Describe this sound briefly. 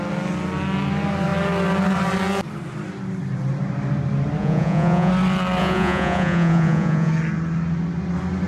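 Race car engines on a dirt oval revving up and easing off as the cars lap, several at once, their pitch rising and falling as they pass.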